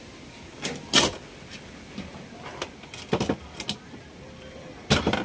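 Scattered sharp clicks and knocks of hands working wires and connectors on the back of an opened LED TV, with the loudest knock about a second in and a cluster of clatter near the end.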